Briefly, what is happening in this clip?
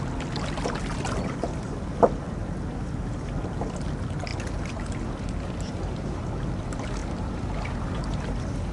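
Harbour ambience: a steady low rumble of boat engines over the water.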